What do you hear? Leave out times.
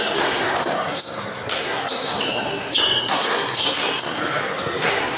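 Table tennis rally: the celluloid ball clicking again and again off bats and table in a long chop-defence exchange, with short high squeaks among the hits. The hall's echo and chatter from other tables run underneath.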